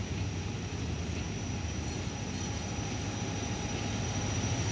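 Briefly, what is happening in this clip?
Pakistan Railways diesel-electric locomotive hauling a passenger train slowly past at close range: a steady low engine drone over rolling noise, with a thin high whine.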